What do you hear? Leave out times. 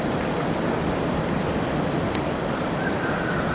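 Steady wind noise on the camera microphone.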